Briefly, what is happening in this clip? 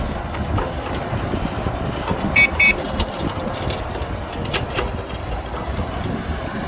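Diesel engines of a Cat hydraulic excavator and a loaded Hyundai dump truck running.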